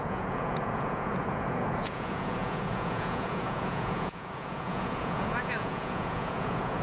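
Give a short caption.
Steady road and engine noise heard inside a car cruising at motorway speed.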